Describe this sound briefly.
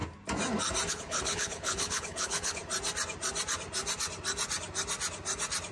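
Diesel engine cranking on its starter motor with the fuel shut-off disconnected, turning over in an even rhythm for a compression test.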